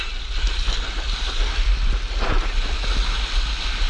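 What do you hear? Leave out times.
Wind buffeting an action camera's microphone with a steady low rumble, over water sloshing and splashing around a stand-up paddleboard in the surf.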